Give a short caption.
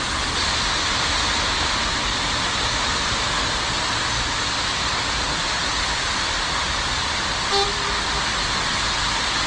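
Steady road traffic noise from cars and lorries on a multi-lane boulevard: a continuous even hum and hiss of passing vehicles.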